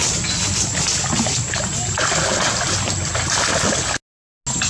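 Water splashing and sloshing as young monkeys swim, dive and tussle in a shallow pond, with many short splashes. The sound cuts out completely for a moment about four seconds in.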